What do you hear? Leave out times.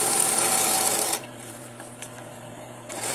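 Industrial zig-zag sewing machine (Singer 20U type) running at speed, stitching a satin-stitch appliqué edge.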